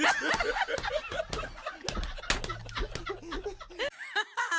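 Men laughing hard in bursts of cackling, with a few sharp slaps. It ends in a held, high-pitched whoop that cuts off suddenly.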